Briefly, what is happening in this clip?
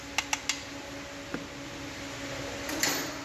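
Metal tools and engine parts clinking as they are handled.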